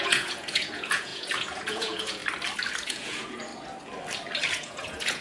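Wet sloshing and squelching in irregular strokes as a raw whole chicken is rubbed and turned by hand in a metal bowl of liquid marinade.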